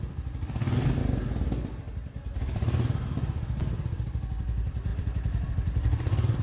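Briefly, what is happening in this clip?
Royal Enfield Meteor 350's 349 cc single-cylinder four-stroke engine running, heard through its chrome exhaust silencer as a steady low thumping beat. Its loudness rises and falls several times as the throttle is opened and eased.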